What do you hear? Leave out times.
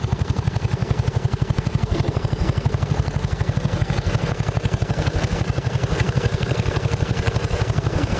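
A river boat's motor running steadily, a rapid even engine beat with no break.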